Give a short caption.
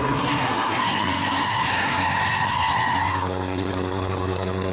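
Subaru WRX STI with a swapped-in turbocharged Toyota 2JZ straight-six, drifting with tyres squealing.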